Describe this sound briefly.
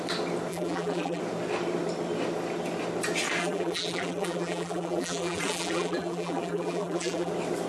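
Fork clicking and scraping against a takeout salad container while eating, with mouth and chewing sounds, over a steady low hum.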